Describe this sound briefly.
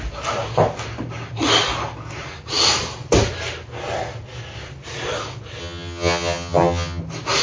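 A man breathing hard from exertion.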